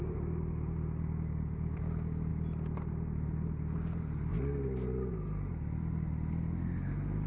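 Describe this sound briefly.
Honda CB1000R's inline-four engine running steadily under the rider while cruising through traffic.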